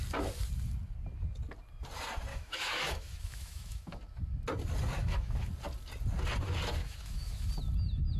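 Dry branches of pulled-out trees rustling and scraping as they are dragged and handled, in several short swishes a second or two apart over a steady low rumble. A bird chirps rapidly again and again near the end.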